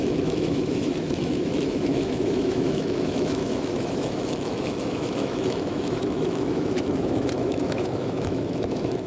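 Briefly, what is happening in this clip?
Model freight train's wheels rolling along the track with a steady rumble, ticking over rail joints and points. The train slows, the rumble fades and the clicks come further apart.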